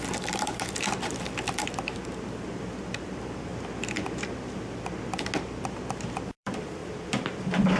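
Cat clawing a sisal-rope scratching post: a quick run of sharp raspy scratches, densest in the first two seconds, then sparser. A few louder knocks come near the end.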